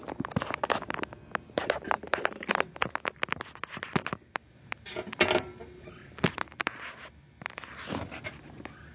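Scratching, scraping and clicking of a phone being handled close to its microphone: a fast, irregular string of sharp scrapes and knocks.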